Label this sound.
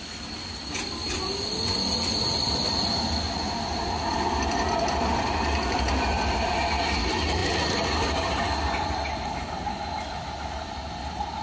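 tram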